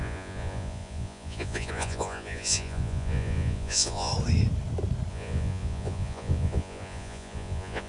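A man whispering close to the microphone, with a low rumble underneath.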